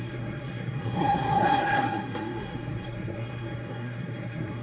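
Propane camp burner running steadily under a pressure canner. A brief high squeal lasting about a second starts about a second in, while the canner is turned on the burner stand.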